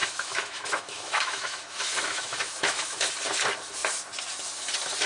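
Sheets of paper rustling and shuffling, with irregular small taps and knocks, as printed datasheet pages are leafed through.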